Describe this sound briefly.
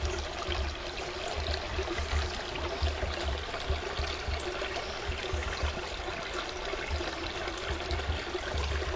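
Small rocky stream running and trickling over stones: a steady water sound, with an uneven low rumble underneath.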